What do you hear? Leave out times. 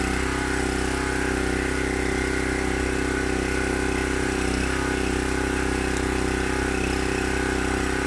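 Mechpro 7 hp pressure washer's single-cylinder petrol engine running steadily.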